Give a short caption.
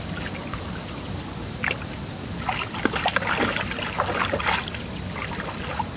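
Hands sloshing and splashing in shallow muddy water in irregular bursts, groping along the bottom of a ditch for catfish.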